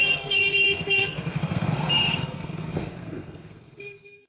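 Street traffic: a vehicle horn honking in repeated short blasts over the low, steady running of engines, the whole fading out about four seconds in.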